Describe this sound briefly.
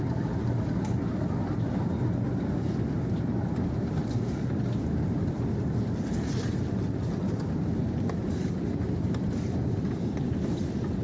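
Escalator running: a steady, even low mechanical hum and rumble of the moving steps and drive, with a few faint clicks.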